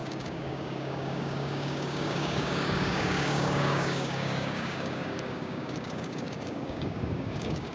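A road vehicle driving past: engine hum and tyre noise swell up, peak about halfway through, then fade away.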